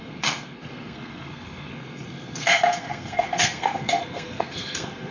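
A single sharp knock, then from about halfway a rapid run of hard knocks and clatters, a few of them briefly ringing, thinning out toward the end, over a steady low background noise.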